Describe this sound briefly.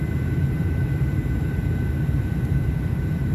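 Cabin noise of a Fokker 100 airliner on final approach: a steady low rumble with a steady high engine whine from its rear-mounted Rolls-Royce Tay turbofans.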